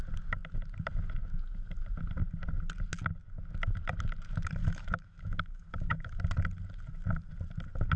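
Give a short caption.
A drift trike ridden over snow: heavy wind buffeting on the camera microphone, with constant rattling, knocking and scraping as the trike's hard plastic-sleeved rear wheels slide over the snow.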